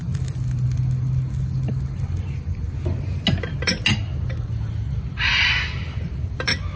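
A macaw squawks once about five and a half seconds in, a single harsh call under a second long, over a steady low hum. A few sharp clicks come a little before and after it.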